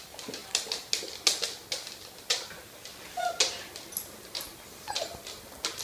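Small dogs moving about and playing: a string of quick, irregular clicks and scuffs, with a brief squeak about halfway through.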